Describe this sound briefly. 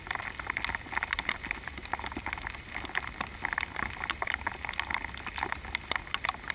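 Rain on a GoPro camera's waterproof housing: a dense, irregular patter of sharp ticks from drops striking it, over a low steady rumble.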